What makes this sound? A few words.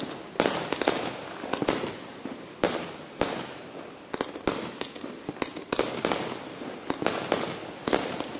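firework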